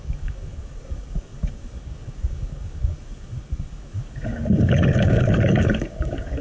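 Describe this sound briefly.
Underwater recording during snorkeling: a steady low, muffled rumble of water moving against the camera.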